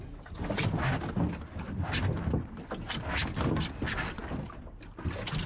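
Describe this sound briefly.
Boat and trailer jolting down a bumpy boat ramp: irregular bumps, knocks and rattles over a low rumble, uneven in loudness throughout.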